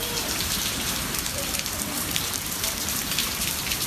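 Steady rain falling, a continuous patter, with faint voices in the background.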